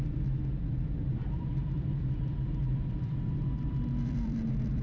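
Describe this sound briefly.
Steady cabin noise of a jet airliner in flight, heard from inside at a window seat: a loud, even rumble and hum of the engines and the air rushing past.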